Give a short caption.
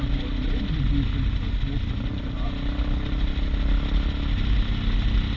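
Suzuki DR650 single-cylinder four-stroke engine running while riding, its pitch rising and falling as the revs change, with wind rushing over the camera microphone.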